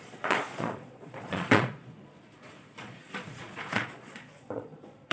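A large paper wall map being handled and rolled up: irregular rustling and crackling in short bursts, the loudest a little under one and a half seconds in.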